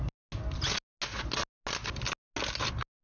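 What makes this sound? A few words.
slime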